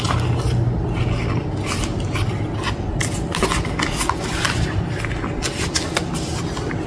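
A leather notebook cover and its paper refills being handled: light rustling of paper with scattered sharp little ticks and clicks.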